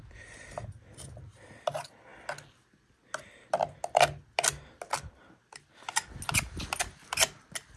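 A small knife scraping and cutting jelly-soft tissue off a boiled elk skull: short, irregular scrapes and clicks of the blade on bone, coming thicker and louder from about halfway through.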